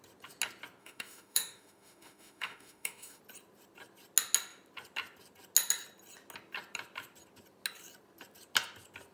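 Metal spoon stirring brown sugar and cinnamon in a ceramic bowl, clinking against the bowl's side at irregular intervals about once a second, with soft scraping between the clinks.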